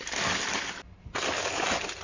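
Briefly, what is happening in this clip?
Plastic snack wrappers crinkling and crackling as packets are handled and pushed onto a shelf.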